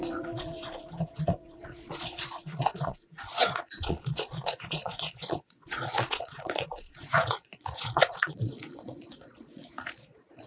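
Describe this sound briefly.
A silicone-coated whisk stirring cake flour into egg yolks, oil and milk in a glass bowl.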